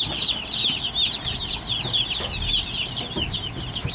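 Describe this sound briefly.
A brooder full of day-old Cornish cross broiler chicks peeping: a dense chorus of short, high, falling peeps.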